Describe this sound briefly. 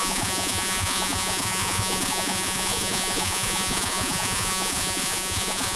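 Trenitalia Frecciarossa 1000 (ETR 1000) high-speed electric trainset passing close at speed.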